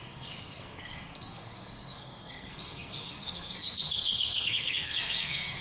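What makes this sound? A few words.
songbird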